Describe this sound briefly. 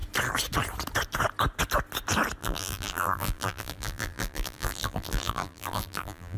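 A small dog's paws and claws knocking and scratching against a wooden door as it jumps up again and again: rapid, irregular clicking and tapping.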